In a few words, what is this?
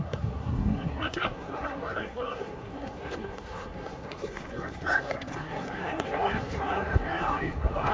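shouting players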